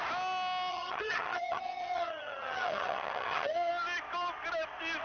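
A television commentator's goal scream: several long, high, drawn-out shouts that fall in pitch, over a cheering stadium crowd.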